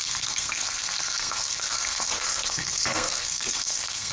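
Chili-coated sardines frying in hot coconut oil, sizzling steadily with fine spattering crackles as the oil boils around them and the curry leaves.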